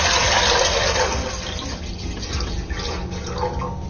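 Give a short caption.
Water poured in a steady stream into a cooking vessel to make sugar syrup.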